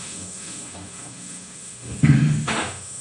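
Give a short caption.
Pan of asam rebus broth and vegetables hissing steadily on the heat after hot water is added, with a few scattered knocks and thumps.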